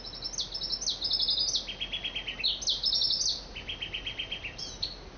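A songbird singing one long phrase of several fast trills, each a quick run of repeated notes, switching between higher and lower pitches and broken by sharp upward-sweeping notes; it stops about four and a half seconds in.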